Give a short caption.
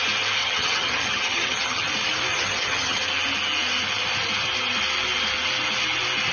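Angle grinder with a thin cutting disc cutting through the cast metal frame of a refrigerator compressor: a loud, steady high grinding hiss over the motor's whine, which sinks slightly in pitch as the disc bears into the metal.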